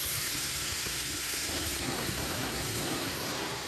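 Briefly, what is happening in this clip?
Electric drill spinning up and drilling out a rivet in a car's sheet-metal wheel-arch lip, with a high steady whine over grinding noise.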